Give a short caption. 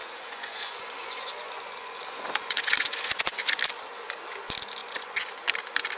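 Rustling and light clicking of cloth, tools and small items being handled in a Honda Click scooter's plastic under-seat storage bin, many short irregular clicks over a steady high hiss.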